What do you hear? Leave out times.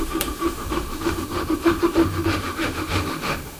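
A metal-tipped hand tool scratching and scraping across a wooden shield board in faint, scratchy strokes.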